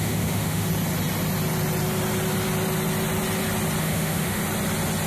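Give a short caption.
Oshkosh rotary snow blower working at full power: its heavy engine drones steadily under the dense rush of the rotary head chewing and throwing snow.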